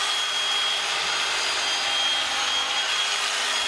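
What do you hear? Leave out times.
Electric sheep-shearing clippers running steadily with a high whine as they cut through the fleece. The cutters are dulled from running into a metal ear tag and are bogging down.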